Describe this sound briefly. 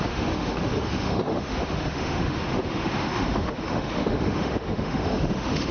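Steady wind rumble on the microphone of a camera riding on a moving bicycle, mixed with street traffic noise.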